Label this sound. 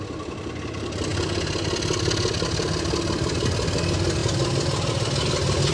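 diesel locomotive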